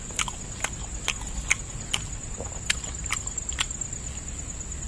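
Close-miked eating of a mung-bean martabak: short, sharp wet mouth clicks and smacks from chewing, roughly two a second, over a steady high whine.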